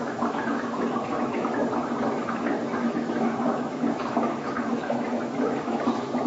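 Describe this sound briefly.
Dry ice sublimating in a five-gallon bucket of hot water under a dome-shaped soap bubble, bubbling and gurgling steadily with many small pops as the carbon dioxide fog fills the bubble.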